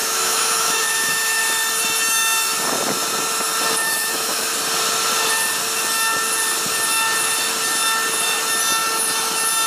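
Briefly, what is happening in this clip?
CNC router spindle running with a steady whine while its bit cuts relief grooves into a wooden panel, the cutting adding a continuous rough rasp over the whine.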